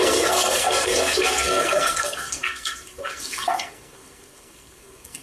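A stream of urine splashing into a toilet bowl's water. It tapers off over the first few seconds and ends in a few last spurts about four seconds in.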